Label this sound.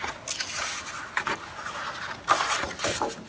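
book pages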